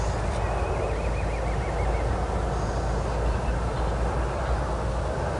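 Steady outdoor background noise: a low rumble under an even hiss, with a faint wavering bird call about half a second in.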